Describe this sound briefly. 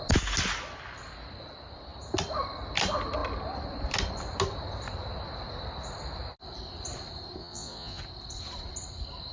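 CZ 457 Varmint bolt-action .22 LR rifle firing three single shots.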